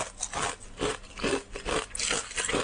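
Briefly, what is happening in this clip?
Close-up crunching and chewing of a frozen matcha green tea ice bar: a rapid, continuous stream of crisp cracks as the ice is bitten and crushed between the teeth.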